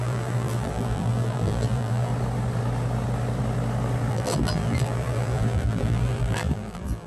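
Outdoor heat pump condensing unit running with a steady hum from its compressor and condenser fan. A few sharp clicks and clacks about four and a half and six and a half seconds in as the pull-out disconnect box is opened and the disconnect pulled. Near the end the hum dies away as the unit's power is cut.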